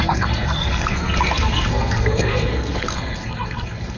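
Water trickling and sloshing around a husky lying in a shallow, muddy water channel. It starts with a quick run of gurgles and fades away near the end.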